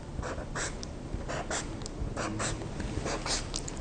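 A marker drawing check marks on a chalkboard: a series of short, faint strokes, a few each second.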